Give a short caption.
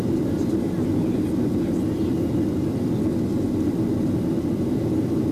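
Steady low roar of a Boeing 737-800's CFM56 jet engines and rushing air, heard inside the passenger cabin during the climb after take-off.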